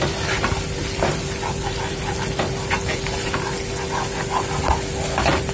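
Wooden spatula stirring and scraping a thick cashew, garlic and green-chili paste that is being fried down in oil in a nonstick pan, with a light sizzle. A sharp click about five seconds in, then a couple of soft knocks.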